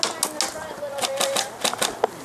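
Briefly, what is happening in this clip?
Airsoft guns firing: irregular sharp clicks and pops.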